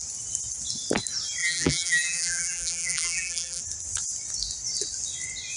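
Pork shashlik sizzling over a wood campfire, a faint steady high hiss, broken by a few sharp pops and cracks from the burning wood, the loudest about one and a half seconds in. Birds chirp faintly.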